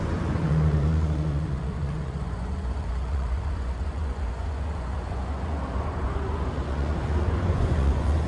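2013 Porsche 911 Carrera S flat-six running at idle, its exhaust heard at the tailpipes through factory mufflers and resonators fitted with new quad tips: a steady low note, with a couple of brief louder pulses near the end.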